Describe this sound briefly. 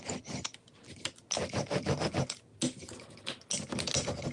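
Paper and craft materials handled in journaling work: rustling and crinkling with many sharp clicks and taps.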